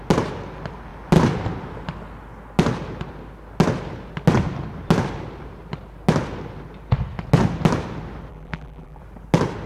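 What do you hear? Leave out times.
Professional display firework shells bursting in a rapid series of sharp bangs, each with a short echoing tail.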